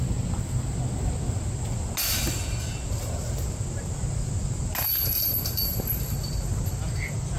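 Two sharp knocks about three seconds apart. The second rings on briefly with a high metallic tone.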